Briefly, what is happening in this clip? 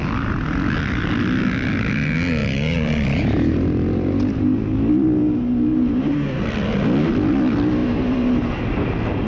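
Kawasaki KX450 four-stroke single-cylinder motocross engine under hard riding, its pitch rising and falling over and over as the throttle is opened and shut through corners, jumps and straights. It is heard from a camera mounted on the bike.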